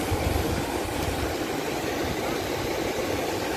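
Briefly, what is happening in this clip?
Steady rush of a fast, shallow mountain river running over stones, with an uneven low rumble underneath.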